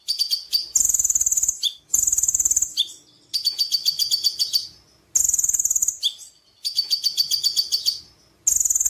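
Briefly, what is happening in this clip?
Male kolibri ninja (van Hasselt's sunbird) singing in full voice.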